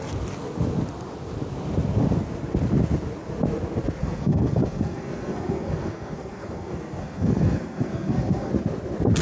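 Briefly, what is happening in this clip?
Wind buffeting the microphone in uneven gusts, with a few scattered knocks and thumps.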